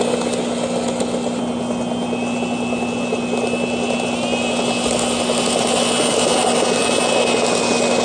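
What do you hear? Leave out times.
N-gauge model train motor car running on the track, with a high motor whine over a rapid 'poko-poko' popping rattle from its drive. The rattle is an abnormal noise that a new motor and cleaned worm gears did not cure, and that the owner traces to the bogie gears.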